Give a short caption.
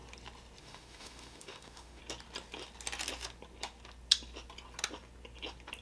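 Close-miked chewing of a burrito, with small wet mouth clicks and soft crinkling of its aluminium foil wrapper.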